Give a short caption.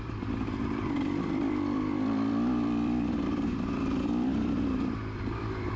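Honda CR250R two-stroke single-cylinder dirt bike engine under way, loud and revving up and down as the throttle is worked.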